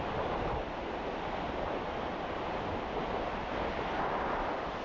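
Steady noise of surf breaking along the shore, with wind buffeting the microphone.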